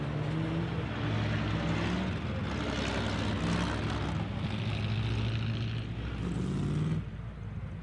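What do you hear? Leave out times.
Several vintage cars' engines running as they drive past.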